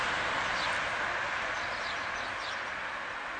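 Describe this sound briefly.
Embraer E-190's twin GE CF34 turbofans at takeoff thrust as the jet lifts off and climbs away: a steady rushing jet noise that slowly fades as the aircraft gains height.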